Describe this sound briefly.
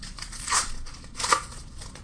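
Crinkling and rustling of hockey cards and their pack wrappers being handled.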